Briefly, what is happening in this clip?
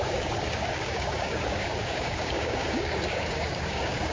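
Shallow creek water running steadily over a rocky riffle, with a few brief faint clicks.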